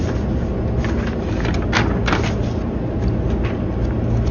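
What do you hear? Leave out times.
A paper instruction booklet being handled and its pages turned, rustling and crinkling a few times, over a steady low hum.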